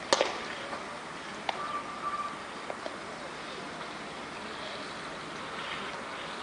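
A thrown baseball smacking into a catcher's leather mitt with a sharp pop, about half a second in, over a steady outdoor background. Another sharp snap comes near the end.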